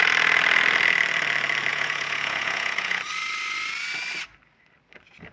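Makita DHP481Z cordless combi drill running in reverse under heavy load, backing a 3-inch leg bolt out of a wooden post. About two and a half seconds in, the load suddenly falls away and the motor whines up in pitch, spinning free as the bolt's head shears off. The drill stops about a second later.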